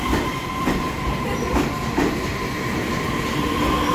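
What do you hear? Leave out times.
TRA EMU3000 twelve-car electric multiple unit pulling out and accelerating past: a motor whine that rises in pitch over steady higher tones, with wheels clicking over the rail joints.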